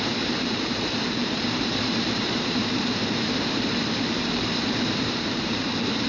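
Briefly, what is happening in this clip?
Steady drone of an RV-10's piston engine and propeller with rushing airflow, as the light plane descends on final approach and flares over the runway.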